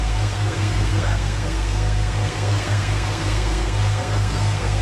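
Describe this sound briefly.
Twin outboard motors running steadily with the boat under way, a constant low drone over the rush of water from the wake.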